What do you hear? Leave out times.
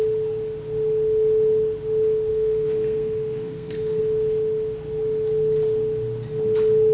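A quartz crystal singing bowl sounding one sustained, nearly pure tone that pulses slowly louder and softer, with a faint low hum beneath it.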